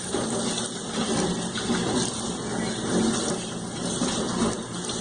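Kitchen tap running steadily, the water splashing into and over an aluminium pan being rinsed in the sink.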